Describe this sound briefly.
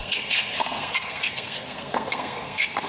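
Tennis rally on a hard court.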